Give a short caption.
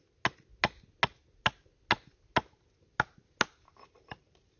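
Small hatchet or knife chopping a piece of wood on a wooden table.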